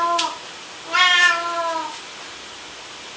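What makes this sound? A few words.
cat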